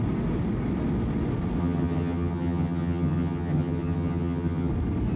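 Jet airliner cabin noise on final approach with flaps extended: a steady low rumble of engines and rushing air heard from inside the cabin, with a faint steady whine above it.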